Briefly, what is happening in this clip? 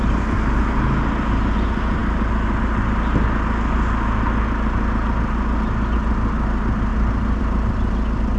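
Steady wind, tyre and street noise from a bicycle ride.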